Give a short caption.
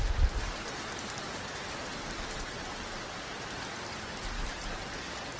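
Steady rain falling on a surface, an even hiss with scattered low rumbles.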